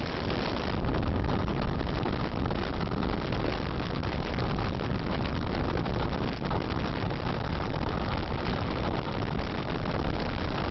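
Loud, steady rush of wind on the microphone held out of a moving train's window, over the train's running noise at speed.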